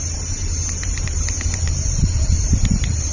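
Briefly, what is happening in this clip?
Steady high-pitched chorus of night insects.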